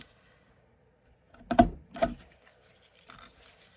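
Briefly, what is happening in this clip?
Handheld corner-rounder punch snapping through card stock as corners are rounded.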